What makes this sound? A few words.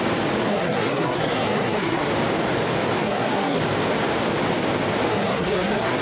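electric locomotive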